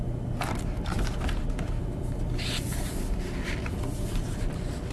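Pages of a picture book being handled and turned: soft paper rustles and a few small clicks, with a sharper knock about a second in.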